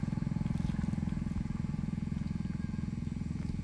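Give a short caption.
A small engine running steadily nearby, a low rapidly pulsing drone that does not change.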